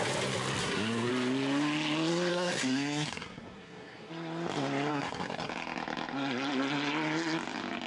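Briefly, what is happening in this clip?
Rally cars at full speed one after another, among them an Abarth 124 Rally and a Citroën C3. Their engines rev hard and drop back again and again through gear changes and braking.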